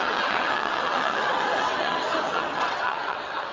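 Studio audience laughing, the laughter tailing off near the end.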